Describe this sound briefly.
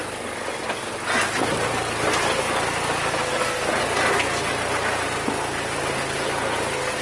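4x4 vehicle's engine running at low speed while crawling over a rocky track.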